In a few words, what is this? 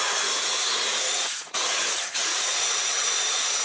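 jigsaw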